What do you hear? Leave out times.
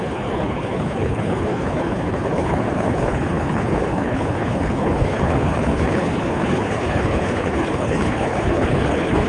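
Ocean surf breaking and washing up the beach in a steady rush.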